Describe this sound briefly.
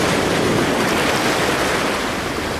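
Sea waves washing onto a shore.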